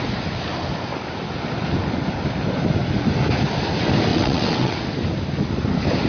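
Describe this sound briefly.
Small sea waves breaking and washing up a sandy beach.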